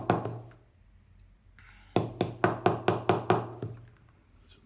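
Light metal-on-metal hammer taps on an Allen key used as a punch, driving at a knurled pin in a paintball marker's receiver: a quick run of about five taps, a pause of over a second, then a run of about eight, around five a second. A few faint clicks follow near the end. The pin is being struck from its knurled side and holds.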